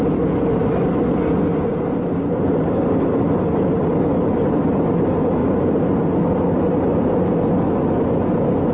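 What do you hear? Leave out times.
Airliner cabin noise in flight: the steady sound of the jet engines and rushing air heard from a window seat.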